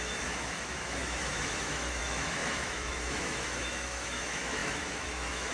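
Stick vacuum cleaner running steadily as it is pushed back and forth over a hardwood floor.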